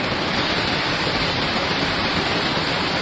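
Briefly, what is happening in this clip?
Swollen floodwater rushing and churning in a steady, even noise.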